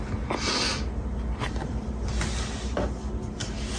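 Paper planner sticker sheets being handled and moved across a wooden tabletop: a soft swish of paper just under a second in, more faint paper rustle, and a few light taps.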